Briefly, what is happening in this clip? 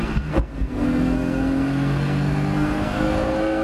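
BMW E36 race car's engine, heard from inside the cabin, accelerating hard and revving up and down repeatedly through the gears as it is driven at speed.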